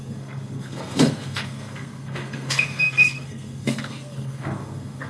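Indoor room ambience: a steady low hum with a few scattered knocks and bumps, and a brief high squeak about three seconds in.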